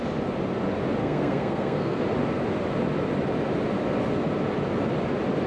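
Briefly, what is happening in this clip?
Steady running noise of a Hanoi Metro Line 2A train, heard from inside the car.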